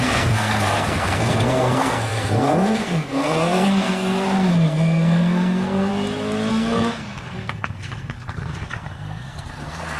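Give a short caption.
Rally cars driven hard on a stage, engines revving high, their pitch climbing and falling again and again with gear changes and lifts off the throttle.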